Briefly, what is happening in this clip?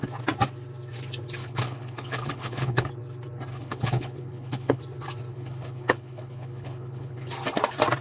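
Dishes being washed by hand under a thin stream from the tap in a stainless steel sink: scrubbing.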